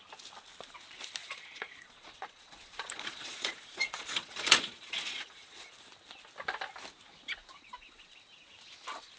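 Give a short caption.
A flock of young chickens clucking and shuffling in a coop.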